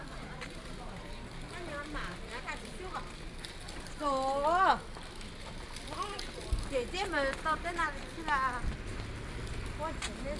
Ji'nan Road, Shanghai - Walking on the street
Walking on the street, About to be completely demolished the old community, Binaural recordings, Zoom H6+ Soundman OKM II